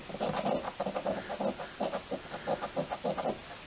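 Lottery scratch ticket being scratched off with a round scraper disc: quick back-and-forth rubbing strokes, several a second, as the coating comes off a number spot.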